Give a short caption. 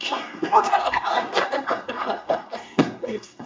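A small dog wearing boots stepping clumsily on a hardwood floor: a quick, uneven clatter of taps from the boots.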